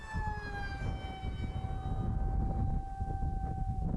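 Electric ducted-fan whine of a radio-controlled MiG-35B model jet in flight. The pitch drops about half a second in as the jet passes, then holds steady. Wind buffets the microphone throughout.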